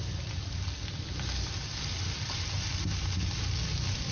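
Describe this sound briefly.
Chopped onion and ginger sizzling in hot mustard oil in a pan.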